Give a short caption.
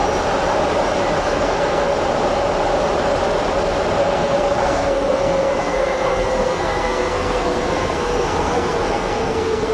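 Docklands Light Railway train running.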